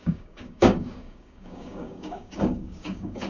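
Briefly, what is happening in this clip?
Metal clunks and rattles of the cab controls and levers of an HŽ series 2132 diesel shunting locomotive being handled, its engine not running. There are about five sharp knocks.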